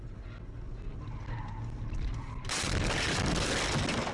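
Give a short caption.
Steady road noise from a car.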